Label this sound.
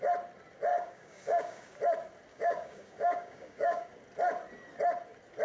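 dog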